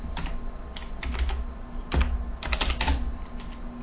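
Typing on a computer keyboard: an uneven run of light key clicks.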